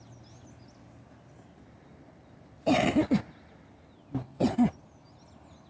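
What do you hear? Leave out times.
A person coughing.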